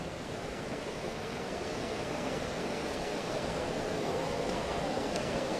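Shallow coastal stream rushing over stones, with ocean surf breaking behind it: a steady rush of water.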